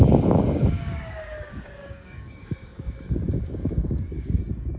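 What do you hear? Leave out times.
Electric RC model airplane flying overhead.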